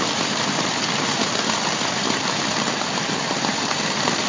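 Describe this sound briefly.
Street fountain's water pouring down its stone walls and splashing into the basin: a steady, even rush of falling water.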